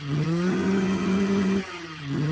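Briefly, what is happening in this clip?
Mitsubishi TL261 26cc two-stroke brush cutter engine running at speed, with a few brief dips.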